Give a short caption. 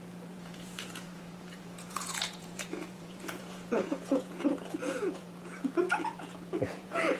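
Children biting into and chewing raw hot peppers.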